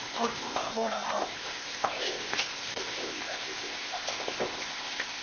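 A kitchen knife slicing pork offal on a thick wooden cutting board, the blade knocking on the board a few times. A steady sizzling hiss of frying runs underneath.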